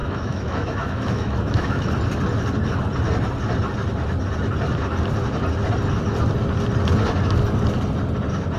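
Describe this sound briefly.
Steady low engine and road rumble inside the cab of a moving intercity bus.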